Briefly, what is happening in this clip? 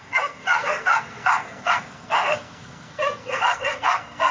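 Brown village dogs yelping and barking in quick, overlapping bursts for most of the stretch, broken by a few longer wavering cries.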